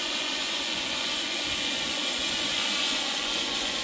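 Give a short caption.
Small turbine jet engine of a radio-controlled F-35B scale model in flight, a steady jet hiss and whine with a slow, wavering, swishing quality as it moves about the sky.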